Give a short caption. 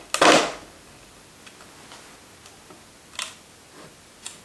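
Small screws being driven into a brass hinge on a plywood cabinet with a hand screwdriver.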